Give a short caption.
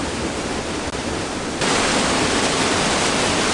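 Rushing water of a creek running high, pouring over small cascades and rock ledges.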